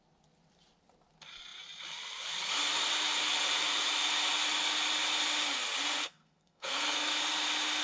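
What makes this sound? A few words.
drill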